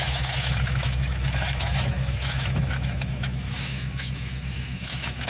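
Canadian National diesel locomotives running with a steady low drone as the freight train moves off, with a faint hiss and light ticking over it.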